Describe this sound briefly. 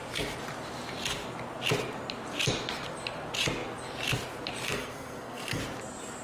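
Knife blade whittling honeysuckle wood between the tines of a fish spear head.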